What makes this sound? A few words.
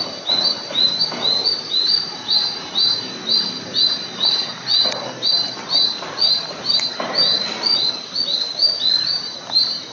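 animal chirp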